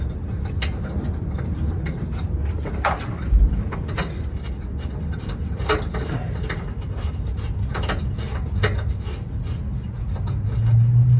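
Scattered light clicks and ticks of a stainless braided brake line and its fitting being handled and threaded on by hand, over a low steady hum. A dull thump about three and a half seconds in, and the low hum grows louder near the end.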